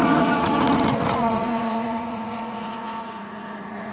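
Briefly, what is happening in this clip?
RC monster truck's motor and drivetrain, heard from a camera mounted on the truck, giving a steady whine at near-constant pitch as it runs a lap of a dirt track.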